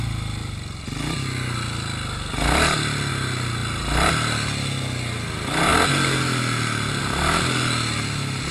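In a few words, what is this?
motorcycle engine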